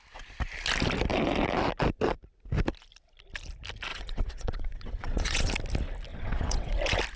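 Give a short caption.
Water sloshing and gurgling around a handheld camera moved about underwater, in irregular surges.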